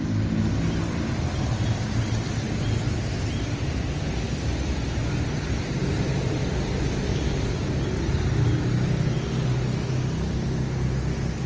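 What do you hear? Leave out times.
A motor vehicle engine running steadily, its pitch shifting slowly, under a continuous rushing noise.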